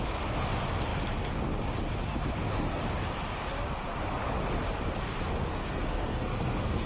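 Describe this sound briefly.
Strong wind buffeting the microphone over water rushing along the hull of a J/99 sailboat running downwind in about 25 knots and a rough sea: a loud, steady roar.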